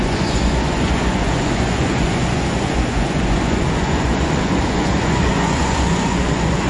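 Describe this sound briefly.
Go-kart engines running around an indoor karting track, heard as a steady, loud, even din.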